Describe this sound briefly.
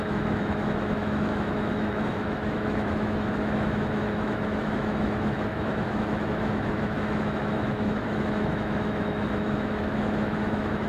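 Motor and propeller of a SkyClimber FPV model plane running in flight: a steady hum over an even wash of wind noise.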